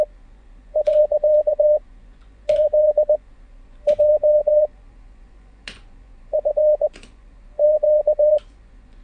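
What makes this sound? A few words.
Morse code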